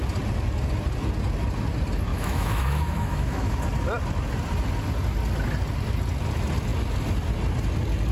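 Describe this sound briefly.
Vintage tractor engines running steadily at low speed as the tractors pass, a loud, deep, continuous rumble.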